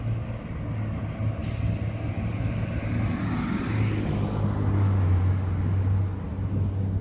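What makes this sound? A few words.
heavy vehicle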